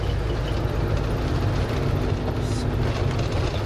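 Minibus engine and tyre noise heard from inside the cabin while driving: a steady low drone with road rumble.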